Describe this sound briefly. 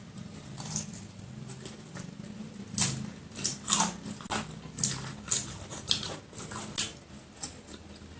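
Close-miked chewing of crispy fried food.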